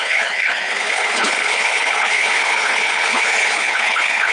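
Steady hiss of a two-burner camping stove with a frying pan on it, with a light knock about one and a half seconds in.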